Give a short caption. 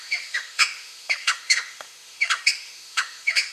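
Cheer pheasants calling.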